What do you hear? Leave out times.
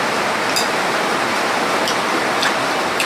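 Steady hiss of rain falling, with a few faint, scattered clicks from skewering and eating battered quail eggs.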